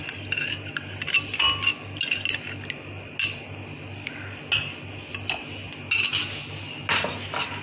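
Metal fork clinking and scraping against a glass bowl and glass goblets while cubes of set jelly are lifted out and dropped in. The clinks are sharp and irregular, a dozen or so, some ringing briefly.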